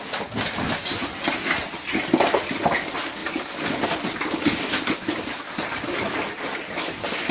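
Several pigs feeding at troughs on a wet mash of ration, soy hulls and whey: continuous wet chomping and slurping with irregular smacks and small grunts.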